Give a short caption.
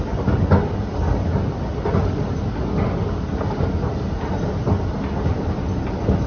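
Escalator running: a steady low rumble with irregular clacks from its moving steps.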